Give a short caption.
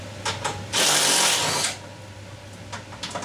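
Cordless screwdriver backing out the screws of a generator's sheet-metal air guide.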